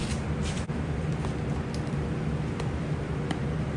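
Steady low background hum with a few faint, brief clicks of handling.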